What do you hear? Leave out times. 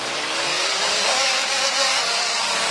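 Steady rushing noise of wind and rotor wash on the XK X380 quadcopter's onboard camera microphone.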